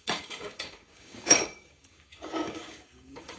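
Handling noise from a plastic ketchup squeeze bottle and the table things around it: a few separate clicks and knocks, the sharpest a brief clink about a second in, and a couple of quick clicks near the end as the flip-top cap is thumbed open.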